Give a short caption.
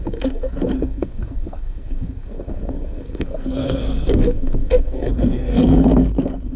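Scuba regulator breathing heard underwater.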